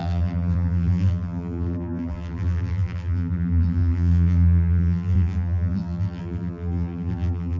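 A motor vehicle's engine running over a steady low rumble, climbing in pitch three times as it accelerates.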